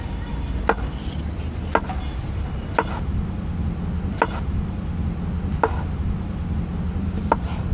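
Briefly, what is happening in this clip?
A large cleaver-style chef's knife slicing mushrooms on a wooden cutting board.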